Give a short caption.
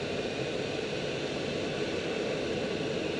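Steady rushing airflow in the cockpit of a 304S Shark sailplane in flight, with a faint high tone that wavers slowly in pitch.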